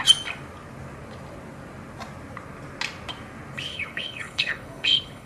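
A male budgerigar chattering in his scratchy, high talking voice, mimicking Japanese phrases. A loud burst of chatter comes right at the start, then scattered clicks and chirps, then a run of warbling about three and a half seconds in.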